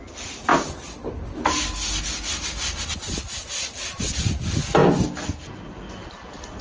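Hand scrubbing a hard surface: quick, even back-and-forth strokes, several a second, for about four seconds, with a sharp knock about half a second in and a louder one near the end of the scrubbing.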